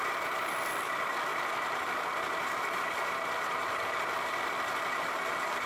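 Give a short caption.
Vertical milling machine: a few small clicks and a knock.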